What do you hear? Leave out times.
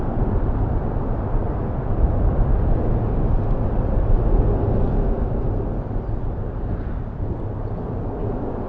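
Steady low rumble of road traffic from the bridge overhead, with no distinct events.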